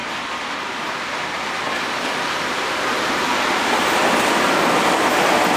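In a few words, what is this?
train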